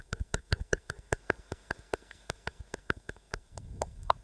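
A fast, even run of sharp clicks, about five a second.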